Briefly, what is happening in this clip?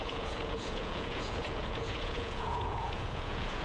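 Gravel bike rolling along a dirt and gravel forest trail on 38 mm Panaracer GravelKing SS tyres: a steady tyre rumble mixed with wind buffeting the action camera's microphone, and a steady hum.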